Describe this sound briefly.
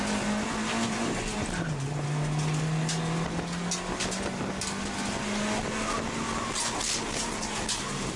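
A 2002 Honda Civic Si's engine, heard from inside the cabin at full race pace. Its pitch climbs and drops several times through gear changes.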